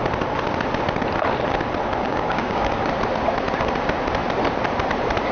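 Steady hiss from a low-quality camera microphone, with faint scattered clicks and one brief sharp sound about a second in.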